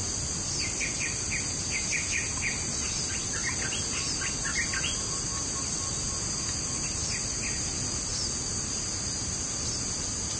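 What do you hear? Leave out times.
Steady high-pitched drone of an insect chorus in the forest undergrowth.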